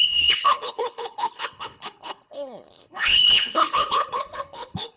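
A person laughing hard: a loud high shriek at the start and another about three seconds in, each followed by a run of quick ha-ha pulses.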